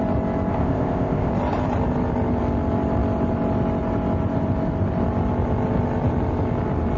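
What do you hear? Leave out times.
Can-Am XMR ATV engine running at a steady cruise on a gravel road, with tyre and wind noise underneath.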